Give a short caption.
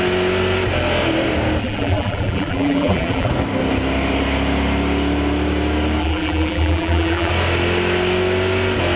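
Stock car engine heard from inside the cockpit of a #33 Chevy Monte Carlo sportsman car at racing speed.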